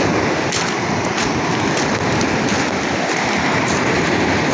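Sea surf washing up and draining back over a pebble beach: a steady hiss with scattered sharp clicks of stones.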